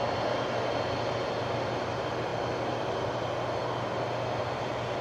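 Boeing 747-400's jet engines running at low power as it taxis: a steady rush of jet noise with a faint high whine.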